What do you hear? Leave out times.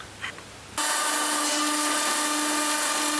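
Homemade 40-ton hydraulic forging press running.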